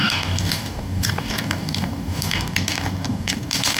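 A chocolate bar's wrapper crinkling and crackling as it is pulled and torn open with fingers and teeth. There is an uneven run of sharp crackles, loudest just before the end.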